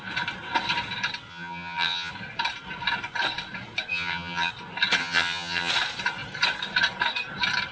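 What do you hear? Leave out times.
John Deere 348 square baler with its #42 pan kicker running while baling hay: continuous metallic rattling and clanking over a steady machine whine.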